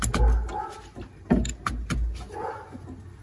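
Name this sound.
fuel filter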